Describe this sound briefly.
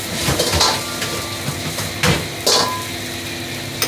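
Fried rice being stir-fried in a wok over a gas burner: the metal ladle scrapes and clanks against the wok in quick runs of strikes, over steady sizzling and a hum.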